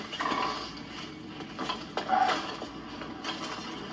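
Racing bicycle being wheeled and parked, with a few sharp mechanical clicks and rattles from the bike, and short wordless vocal sounds from a person.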